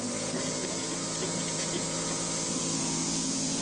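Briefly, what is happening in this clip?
Brown, sludge-laden water flushed out of a heating circuit gushing from a hose into a toilet bowl, splashing steadily.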